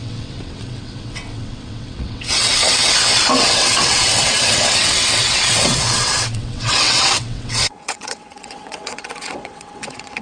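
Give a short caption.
Aerosol brake cleaner sprayed on brake parts in about five bursts.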